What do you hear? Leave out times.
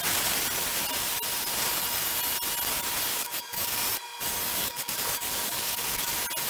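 Wood being worked on a running wood lathe.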